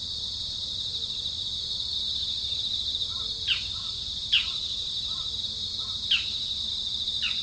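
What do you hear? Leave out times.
Steady high-pitched insect drone throughout, with birds calling over it.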